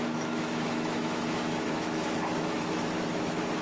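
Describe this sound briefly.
Chojnicka 130 log-rounding machine running empty on its electric motor: a loud, steady hum with a strong low tone.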